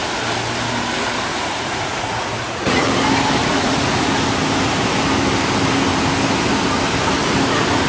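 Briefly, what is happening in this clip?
Rushing, churning water of a river-rapids ride channel.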